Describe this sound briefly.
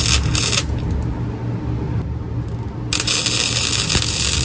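Flux-core wire-feed welder arc crackling and sizzling as a bead is laid on steel exhaust tubing at a glass-pack muffler joint. It comes in about five runs with short breaks between them, over a steady low hum.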